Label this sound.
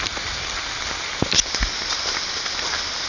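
rain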